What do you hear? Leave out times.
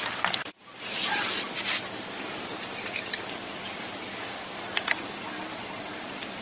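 Steady high-pitched chirring of insects, a cricket-like chorus that runs on without a break.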